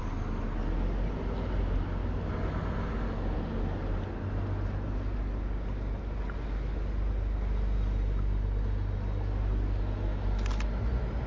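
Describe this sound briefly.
Seven sharp camera shutter clicks from a Canon EOS R.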